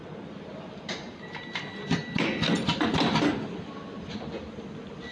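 Automatic Type-C connector soldering machine cycling: a run of sharp clicks and clacks from its pneumatic cylinders and moving soldering head, lasting about a second and a half in the middle, over a steady machine hum. A short high tone sounds twice.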